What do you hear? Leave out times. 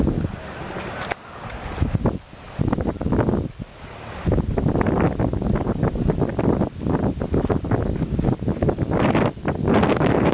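Gusty wind blowing across the camera's microphone.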